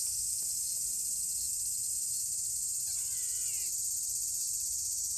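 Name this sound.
insects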